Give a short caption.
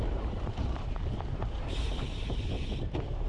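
Cyclocross bike riding over rough ground, picked up by a camera mounted under the saddle: a steady low rumble of tyres and wind, with many sharp rattles and clicks from the bike.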